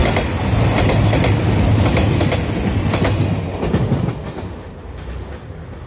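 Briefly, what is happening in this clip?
JR Shikoku 2700 series diesel express railcars passing at speed: the wheels clack over the rail joints over the steady running of the diesel engines.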